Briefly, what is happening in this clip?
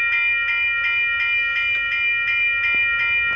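Railroad grade crossing warning bell ringing steadily in rapid, even strokes, the signal that a train is approaching the crossing.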